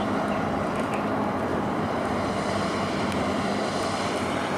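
Ship's diesel engines droning steadily as a large vessel passes, a low even hum under a broad rushing noise.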